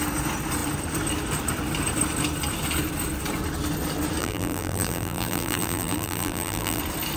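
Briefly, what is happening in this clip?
Metal shopping cart rolling across cracked asphalt, its wheels and wire basket rattling steadily.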